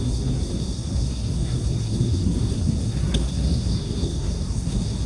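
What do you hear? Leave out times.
Crickets and other night insects chirring steadily in a high continuous trill, over a low steady rumble.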